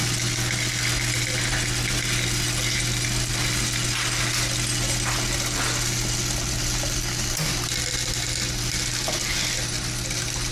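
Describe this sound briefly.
Capsule counting machine running: a steady hum from its vibrating feeder under the rattling hiss of capsules sliding along the trays.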